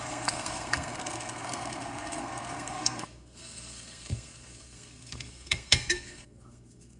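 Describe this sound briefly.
Tortilla pizza sizzling in a nonstick frying pan as it is browned on both sides, with a fork and a slotted spatula scraping and tapping against the pan.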